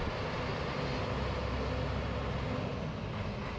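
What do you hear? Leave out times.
MAN 19.343 tipper truck's six-cylinder diesel engine running steadily as the truck drives and manoeuvres slowly, with a few short air hisses from its brakes.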